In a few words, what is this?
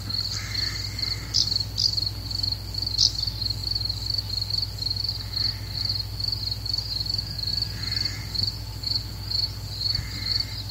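cricket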